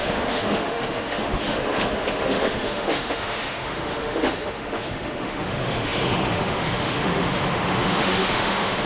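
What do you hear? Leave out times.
Historic tram running along its track: a steady rumble of steel wheels on the rails, with now and then a sharp click from the rail joints.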